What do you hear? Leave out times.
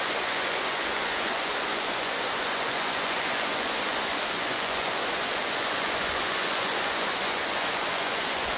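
Rushing white water of a mountain river cascade, a steady, even hiss without break.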